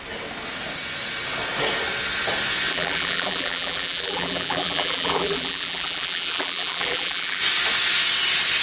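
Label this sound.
steam locomotive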